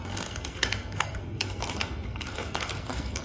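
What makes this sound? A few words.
plastic wrapper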